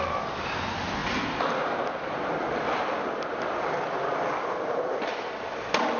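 Skateboard wheels rolling on a hard floor, then near the end one sharp metal clank as the board lands on a steel stair handrail, which rings on afterwards.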